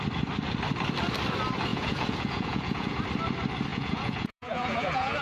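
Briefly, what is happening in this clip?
Single-cylinder diesel engine of a công nông farm vehicle running steadily with a fast, even beat.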